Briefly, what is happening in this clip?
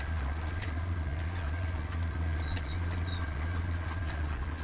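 Polaris UTV running as it rolls down a rough gravel and dirt road: a steady, loud low engine drone with a thin steady whine over it and scattered clicks and knocks from the ride.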